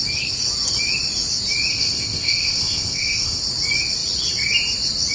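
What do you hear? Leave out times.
Steady high-pitched drone of an insect chorus.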